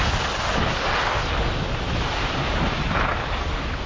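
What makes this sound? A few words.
skiing wind noise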